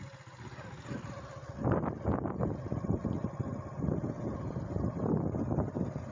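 Small motorcycle running along a rough dirt track, with wind buffeting the microphone. It gets louder about one and a half seconds in.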